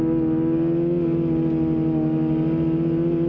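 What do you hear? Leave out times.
Snowmobile engine running at a steady cruising speed.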